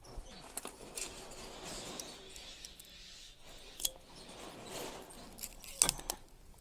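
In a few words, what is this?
plastic wrap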